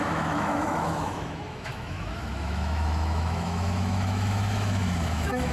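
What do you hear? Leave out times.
Heavy trucks and their air horns in a run of short clips.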